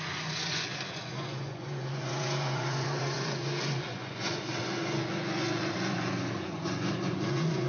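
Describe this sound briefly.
Lifted mud truck's engine revving under load.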